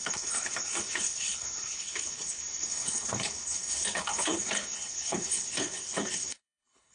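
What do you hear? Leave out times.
Metal clinks and knocks of a quad's exhaust pipe being worked into place at the cylinder head.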